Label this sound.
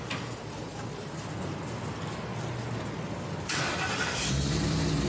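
ambulance engine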